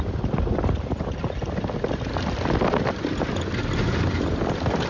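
Snowcat on the move through snow: the engine runs steadily under a continuous clatter from the cleated track, with wind buffeting the microphone.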